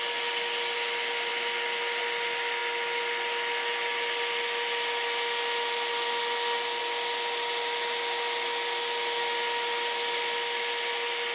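CNC router running steadily with its bit cutting a glued-up wooden wheel pattern: a constant motor whine over the hiss of the cut.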